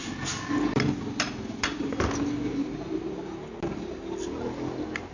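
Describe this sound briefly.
Sharp metallic clicks and knocks with scraping and handling noise as a screwdriver is worked against the metal parts of a refrigerator compressor's motor stator.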